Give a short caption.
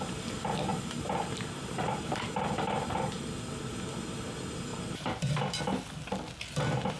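Blanched bracken fern being stirred with wooden chopsticks in a stainless steel pot of simmering rice water, the chopsticks clicking against the pot over a steady hiss.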